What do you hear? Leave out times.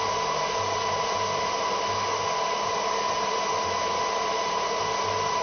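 Electric hot-air blower running steadily, a rushing air noise with a steady motor whine.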